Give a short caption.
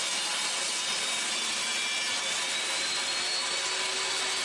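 Table saw ripping a long oak board.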